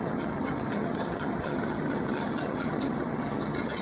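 Wire whisk ticking against a glass mixing bowl in quick, uneven clicks as beaten egg is stirred into a rice and coconut-milk batter.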